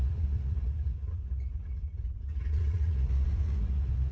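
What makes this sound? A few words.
car engine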